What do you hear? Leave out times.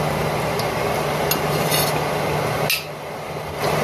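A metal ladle and a saucepan lid knocking and clinking against a wok and pot.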